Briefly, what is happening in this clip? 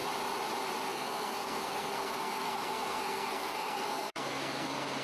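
Robinson R44 Raven helicopter in flight, its engine and rotor making a steady drone inside the cabin.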